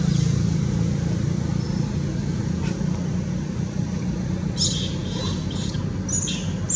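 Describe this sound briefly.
Steady low rumble, like distant traffic.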